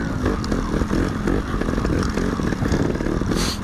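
Two-stroke enduro motorcycle engine working over rough ground, its pitch rising and falling as the throttle is opened and eased off, with a brief hiss near the end.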